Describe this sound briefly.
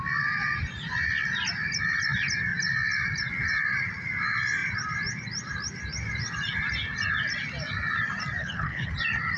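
Outdoor birdsong: several birds chirping and calling, with many short high chirps in quick runs over a steady warbling chorus.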